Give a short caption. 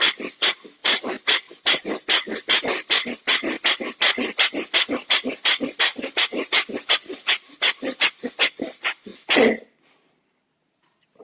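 Bhastrika pranayama (bellows breath).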